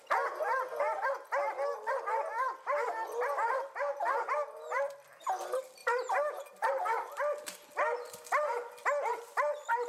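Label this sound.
hound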